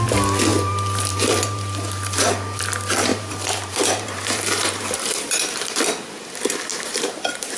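Crunchy slime being squeezed, crackling and popping irregularly.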